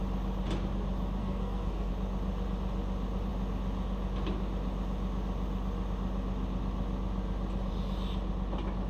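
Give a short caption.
Steady diesel drone of heavy equipment, a Volvo A35 articulated dump truck and a Cat 323 excavator, running as the truck is loaded with clay. A few short knocks and thuds come through it.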